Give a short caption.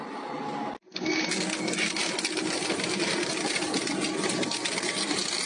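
Twin-shaft shredder running, its cutters grinding watermelon over a steady motor hum.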